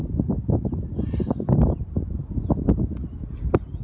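Wind buffeting the microphone: a steady low rumble with scattered knocks and a sharp click near the end.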